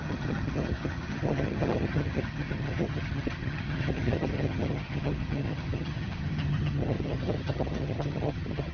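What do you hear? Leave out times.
Freight train passing: a steady low rumble of steel wheels on the rails as covered hoppers and tank cars roll by. Irregular clicks and knocks run through it as the wheels cross rail joints.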